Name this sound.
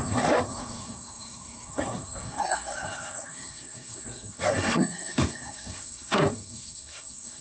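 metal knocks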